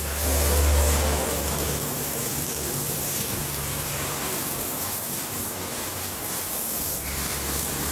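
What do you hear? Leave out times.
Water spraying from a garden hose onto plants and soil, a steady hiss.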